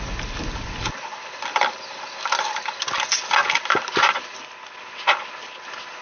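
Light clicks and rattles of an electric motor's terminal-box lid being lifted off and handled, with one sharper knock a little under three and a half seconds in.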